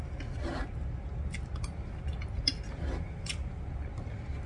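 Eating sounds: a fork scraping and clicking against a plate, with chewing, giving a few short clicks and scrapes scattered over a low steady hum.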